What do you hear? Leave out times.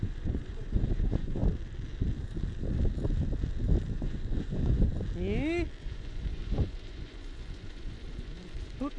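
Bicycle riding on a snow-covered road: a steady rumble of tyres on packed snow and wind buffeting the microphone.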